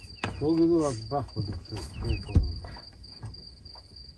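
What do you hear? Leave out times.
Cricket chirping in a steady, high-pitched pulsing trill.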